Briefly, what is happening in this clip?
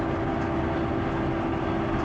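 Steady mechanical hum of factory machinery with a constant low drone.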